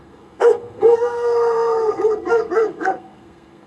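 A dog barking once, then giving one long howl, then a quick run of about five short barks that stops a little after three seconds in.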